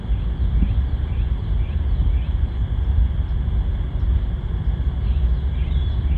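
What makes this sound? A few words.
bird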